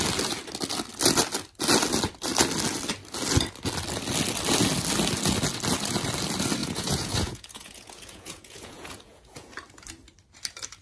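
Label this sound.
plastic bag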